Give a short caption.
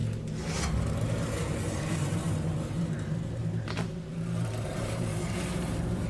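Paper pages of a spiral-bound notebook flipped by hand, a few short rustles over a steady low hum.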